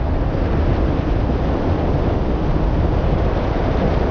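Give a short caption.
Steady road and wind noise of a car driving: a dense, even rumble with no breaks.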